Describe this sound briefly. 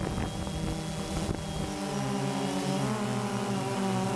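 Quadcopter drone's electric motors and propellers buzzing steadily in flight, heard through the drone's own camera with wind rumbling on its microphone.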